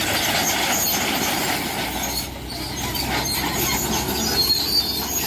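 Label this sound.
road roller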